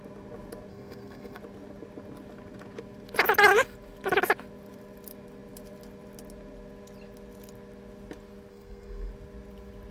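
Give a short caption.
Small clicks, taps and rustles of a screwdriver turning small screws and of hands handling a hard plastic instrument housing, over a faint steady hum.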